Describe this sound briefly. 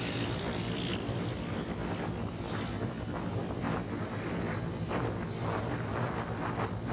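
Motorcycle engine running steadily at cruising speed.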